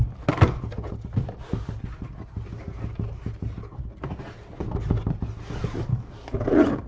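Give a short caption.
Cardboard shipping case being handled and opened.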